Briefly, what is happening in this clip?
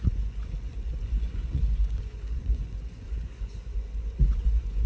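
Low, steady rumble of wind buffeting the microphone, with a few faint clicks.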